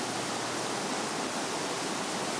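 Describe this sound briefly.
Waterfall: a steady, unbroken rush of water cascading over rock ledges.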